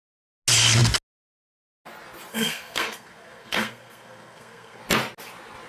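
A short loud burst ends the intro, followed by dead silence. Then, over faint room tone, flat steel plates are set down and handled on a metal-topped workbench, giving five sharp metallic knocks spread over the last few seconds.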